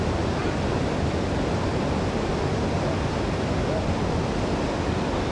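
Steady rushing of a mountain creek's flowing water, an even hiss with no breaks.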